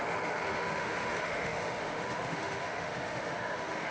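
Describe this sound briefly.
Lionel model trains running on the track.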